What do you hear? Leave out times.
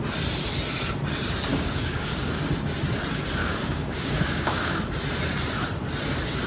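Sharpie marker being drawn across flip-chart paper in quick successive strokes.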